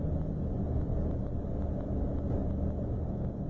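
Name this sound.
bus engine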